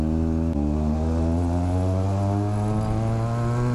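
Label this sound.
motorcycle exhaust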